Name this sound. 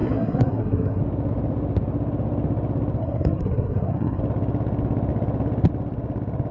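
motorcycle engine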